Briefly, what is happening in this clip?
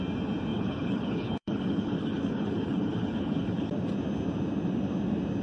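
Steady cabin noise inside an Airbus A380 airliner in flight: an even, low rush of engine and airflow noise.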